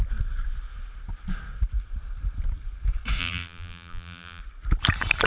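Water sloshing and splashing against a GoPro HERO 3 Black's waterproof housing at the sea surface, heard muffled through the case with irregular low thumps. A brief splash comes about three seconds in, and a louder run of splashing comes near the end as the camera goes under.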